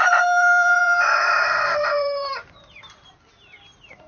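A rooster crowing: one long held crow that ends in a falling note about two and a half seconds in, followed by a few faint short chirps.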